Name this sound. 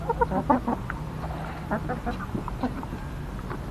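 chicken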